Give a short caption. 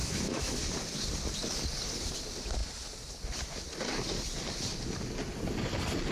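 Wind buffeting an action camera's microphone while snowboarding downhill, a steady rumble mixed with the hiss and scrape of a snowboard sliding over snow.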